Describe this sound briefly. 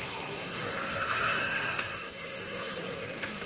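Steady hiss while a soldering iron and desoldering braid work the pads of a circuit board.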